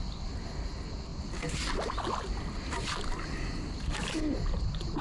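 Water splashing in about four short bursts roughly a second apart, from a hooked carp thrashing at the surface while it is played on a pole and elastic, over a low steady wind rumble on the microphone.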